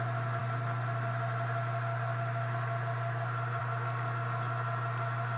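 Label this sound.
lathe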